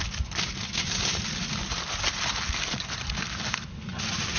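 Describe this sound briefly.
Aluminium foil being crinkled and folded by hand into a wrapped parcel, a continuous rustling crackle of foil.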